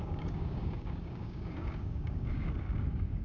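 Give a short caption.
Wind buffeting the microphone in gusts.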